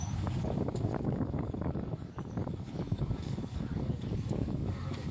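Lifted pickup truck's engine running at crawling speed, a steady low rumble, as its tyres climb over a pile of logs and concrete blocks.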